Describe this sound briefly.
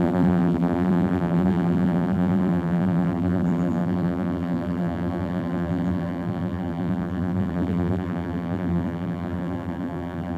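Diesel engine of a loaded inland cargo barge running as the vessel passes below.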